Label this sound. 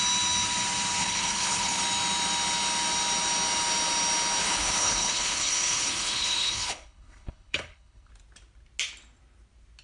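cordless drill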